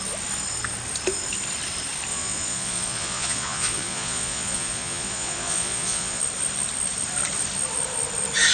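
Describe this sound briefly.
Insects trilling steadily in the rainforest: one thin, high, finely pulsing tone.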